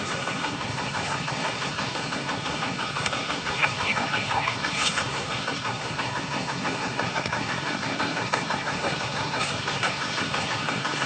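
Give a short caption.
A motor running steadily with a fine rapid pulse and an even hum.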